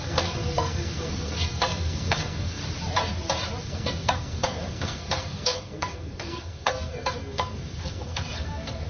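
Metal spatulas chopping and scraping on a large round steel griddle: quick, irregular clacks over the steady sizzle of food frying.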